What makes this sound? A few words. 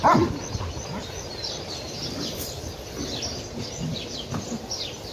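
dog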